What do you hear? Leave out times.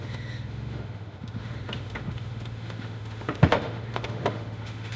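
A Doosan forklift's engine running steadily as its forks lever a pickup cab off its frame.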